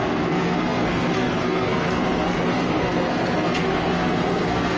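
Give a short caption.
Industrial robot arm's servo motors and gearing running as the arm moves its pencil tool between taught points, a steady whir and hum with no change in level.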